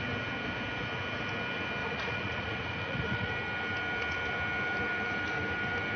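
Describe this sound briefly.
Electric MEMU train running with a steady high-pitched whine over a low rumble.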